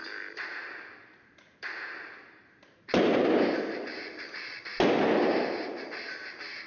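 Two balloons bursting about two seconds apart, popped by a PVC pipe studded with thumb tacks. Each is a sharp bang with a long echo ringing on in a large church hall.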